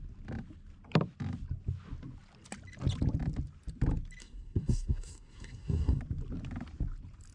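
Irregular clunks, knocks and rustles of gear being handled on a fishing kayak's hull, coming roughly once a second with a few sharper clicks.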